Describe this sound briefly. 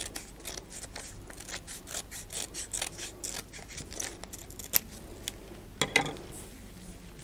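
Scissors snipping through a thick stack of folded paper, a run of short cuts trimming off the excess edge.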